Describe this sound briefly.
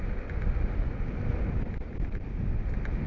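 Strong wind rushing and buffeting over the microphone of a camera on an electric bike moving at road speed. It makes a steady, rough rumble, with road noise under it.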